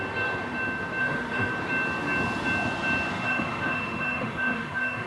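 Railroad grade-crossing warning bell ringing steadily as a Metra commuter train approaches, with the train's low rumble and a car driving past partway through. A single sharp click comes near the end.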